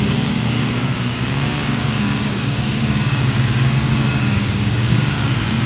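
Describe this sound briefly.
Steady drone of lawn mower engines running without a break, with no rise or fall in level.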